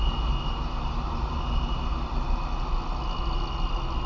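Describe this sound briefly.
Steady rumble of a car driving along a city avenue, engine and tyre noise heard from inside the cabin.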